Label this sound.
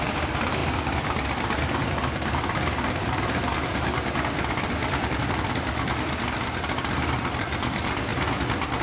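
car engine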